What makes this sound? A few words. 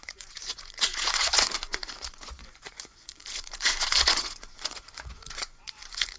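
card pack wrapper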